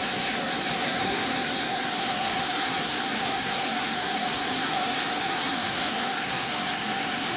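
Homemade radial-turbine turbojet engine running at a steady speed: a loud, even rush of jet noise with a constant whine through it.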